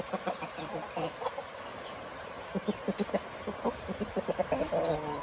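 Domestic chickens clucking back and forth in a series of short clucks that grow denser in the second half, with a longer pitched call near the end. These are companion calls between flock members, checking in to signal that all is well.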